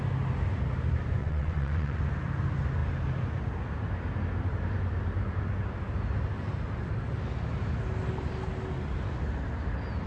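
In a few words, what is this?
vehicle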